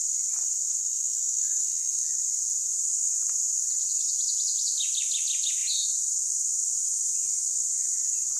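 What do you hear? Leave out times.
Steady high-pitched insect chorus in the forest.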